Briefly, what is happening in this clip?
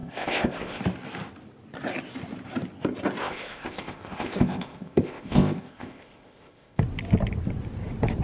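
Cardboard shipping box being opened and unpacked by hand: irregular rustling, tearing and scraping of cardboard with short knocks and clicks.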